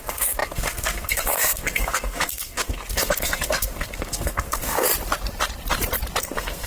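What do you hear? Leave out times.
Close-miked chewing of mushrooms in chili oil: a dense, irregular run of wet clicks and smacks from the mouth, with a couple of longer slurps.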